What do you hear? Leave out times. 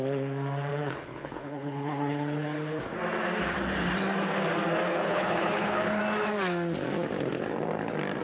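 R5 rally cars with turbocharged four-cylinder engines driven hard through tight tarmac bends, one car after another with abrupt cuts between them. The revs climb and drop sharply with each gear change.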